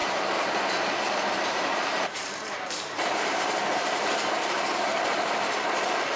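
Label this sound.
mesh machine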